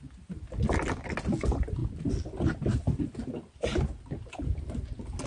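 Fishing line hauled in hand over hand over the side of a wooden boat: irregular scuffs, swishes and light knocks as the line drags over the gunwale and drops into the hull.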